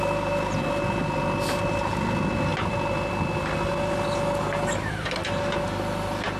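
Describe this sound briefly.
JCB 3DX backhoe loader's diesel engine running steadily under working load while the backhoe arm digs, lifts and swings to dump soil.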